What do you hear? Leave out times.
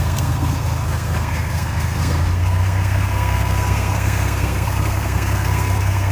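Boat engine running steadily with a deep hum.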